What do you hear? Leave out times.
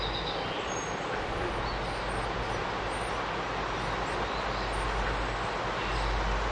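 Steady rushing of whitewater river rapids.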